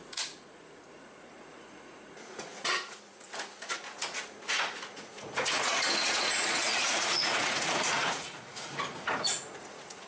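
Pull-chain switch on a fluorescent shop light clicking twice, followed by scattered knocks, then a sectional garage door sliding up on its tracks with a loud metallic rattle lasting about three seconds, from about halfway through.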